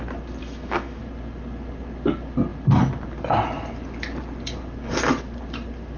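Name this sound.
utensils on tray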